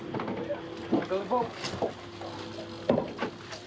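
Short bursts of voices over wind noise on the microphone, with a steady hum underneath that stops about three seconds in.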